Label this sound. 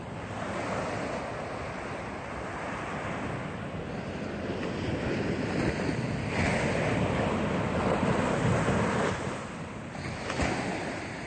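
ocean waves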